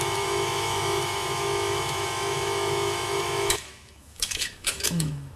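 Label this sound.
stand mixer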